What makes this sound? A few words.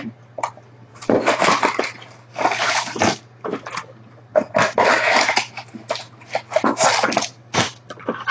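plastic wrapper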